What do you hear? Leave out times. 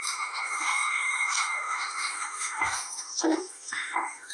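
Boiled eggs dropped one after another into thick, simmering curry gravy in a pan, each landing with a short wet plop.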